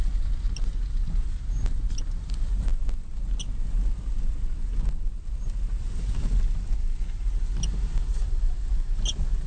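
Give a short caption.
Steady low rumble of a car and its tyres on a wet road, heard from inside the cabin, with a few faint ticks of rain on the windscreen.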